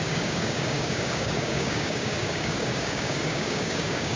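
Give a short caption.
Steady rushing of running water.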